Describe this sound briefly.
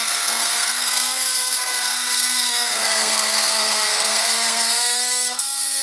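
Oscillating multi-tool running and cutting away a small piece of material to make clearance: a steady, high buzzing whine with a grinding, scraping noise.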